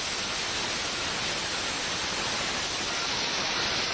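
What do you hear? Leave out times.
Miniature steam locomotive hissing loudly as it releases steam while pulling away.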